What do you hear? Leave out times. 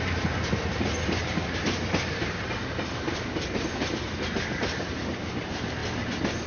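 Amtrak passenger cars rolling past at speed, steel wheels clacking over rail joints through a steady rolling rumble.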